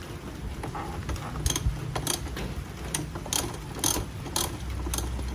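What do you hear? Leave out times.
Socket ratchet wrench clicking in short runs, with metal taps and light knocks from tools and parts being refitted around the car battery.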